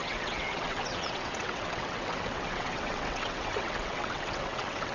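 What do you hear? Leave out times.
Mountain stream rushing steadily over rocks, with small splashes and gurgles now and then.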